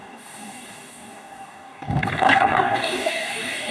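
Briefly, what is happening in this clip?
Scuba regulator breathing heard underwater.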